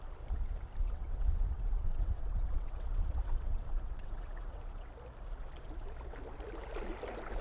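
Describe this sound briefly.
Shallow river running over a riffle.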